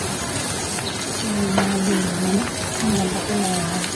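A man's voice making long held hums without clear words, one stretch about halfway through and a shorter one near the end.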